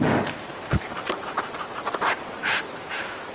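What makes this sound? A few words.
dog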